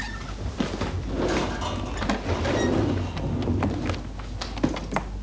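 Someone rummaging at a desk: irregular clicks and knocks of objects being handled and moved, with rustling about one and a half seconds in.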